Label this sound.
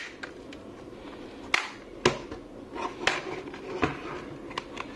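plastic housing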